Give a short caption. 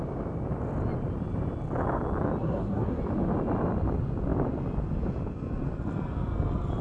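Wind buffeting the microphone in gusts.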